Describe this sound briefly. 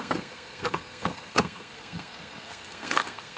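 Camping gear being handled while a screen tarp is pitched: scattered irregular clicks, knocks and rattles, with a couple of duller thuds.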